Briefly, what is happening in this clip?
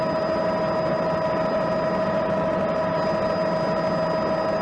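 Tour helicopter in cruise, heard from on board: loud, unchanging engine and rotor noise with a steady high turbine whine made of several held tones.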